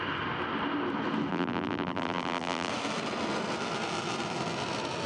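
Ballistic missile's rocket engine at launch: a steady, rough rushing noise as it lifts off and climbs.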